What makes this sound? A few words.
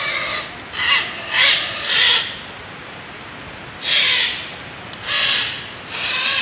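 parrot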